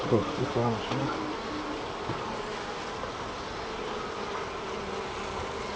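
Honeybees buzzing steadily around an open frameless hive full of natural comb. About half a second in there is a brief, louder buzz that wavers and falls in pitch, as of a bee passing close.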